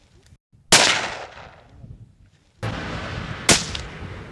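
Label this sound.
bang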